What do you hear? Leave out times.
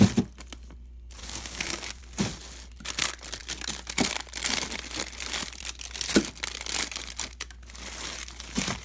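Plastic-wrapped frozen-food packages rustling and crinkling as they are handled and moved around in a freezer, with several light knocks scattered through.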